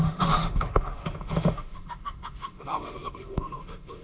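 Human voices making non-word sounds and loud breaths, in short bursts during the first two seconds. A shorter voiced sound follows about three seconds in, then a single sharp click.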